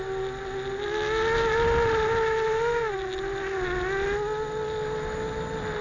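Quadcopter's Emax Eco 2306 1700KV brushless motors and propellers whining in flight, heard from on board the drone. The pitch climbs about a second in, dips twice around the middle, and drops away near the end as the throttle changes.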